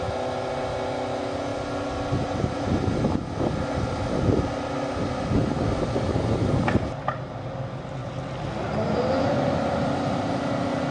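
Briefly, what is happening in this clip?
Volvo tracked excavator's diesel engine running with the hum of its hydraulics as it swings and lowers a load.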